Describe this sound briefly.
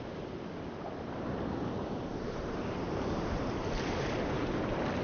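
Sea surf washing steadily against the shore, with wind rumbling on the microphone.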